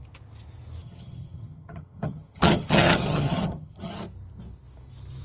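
Makita cordless impact driver undoing the T25 Torx bolt that holds the electric window regulator motor inside a car door. There is a short blip, then nearly a second of rapid rattling, then one more short burst, over a low steady hum.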